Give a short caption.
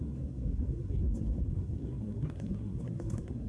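Steady low rumble of an airliner cabin in flight on descent: jet engine and airflow noise heard through the cabin wall, with a faint steady hum.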